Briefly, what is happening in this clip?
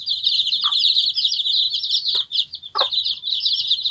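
A brood of newly hatched chicks peeping without pause, high-pitched, while a mother hen gives short, low clucks about a dozen times.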